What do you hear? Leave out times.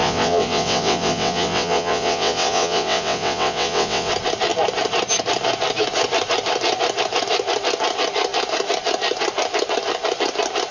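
Spirit box (ghost box) sweeping through radio stations: a steady run of rapid, stuttering bursts of static and chopped broadcast fragments, which the investigators read as spirit words.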